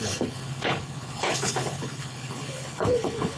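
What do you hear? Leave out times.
A metal ladle stirring a steaming aluminium cooking pot on a wood-fired mud stove, giving irregular sharp clicks and knocks against the pot.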